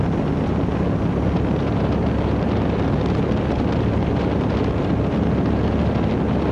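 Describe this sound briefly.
UTV engine and drivetrain running steadily on a trail ride, with wind noise on the microphone.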